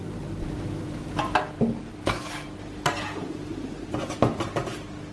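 Metal spatula scraping and tapping on a baking tray, several short scrapes and clicks, as baked puff pastry shells are lifted off the tray, over a faint steady hum.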